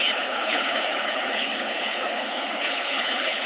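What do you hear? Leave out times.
SPRAYtec UMAP 60 mist cannon running, its fan blowing a jet of water fog: a steady, even rushing noise like a jet engine.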